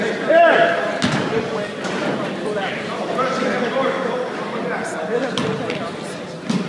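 Voices echoing around a school gymnasium, with a few sharp knocks of a basketball bouncing on the hardwood floor, one early and a few near the end as play restarts.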